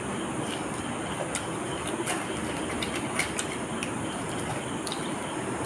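Crisp fried fuchka (pani puri) shells being cracked open and crunched while eating: scattered sharp clicks at irregular intervals over a steady background hiss.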